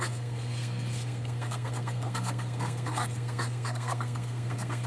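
A pen writing a word by hand on paper: faint, quick, irregular scratching strokes over a steady low hum.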